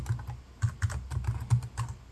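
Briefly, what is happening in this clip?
Computer keyboard being typed on.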